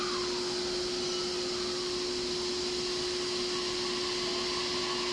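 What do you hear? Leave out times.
A stationary E231 series commuter car (trailer car SaHa E231-133) hums steadily from its onboard equipment, with one constant tone.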